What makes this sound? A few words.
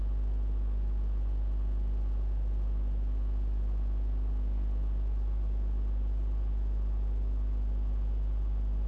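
electrical hum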